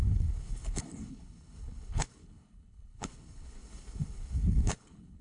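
Shotgun shots: two loud reports about two and four and a half seconds in, with two fainter sharp cracks, one before and one between them. Wind buffets the microphone.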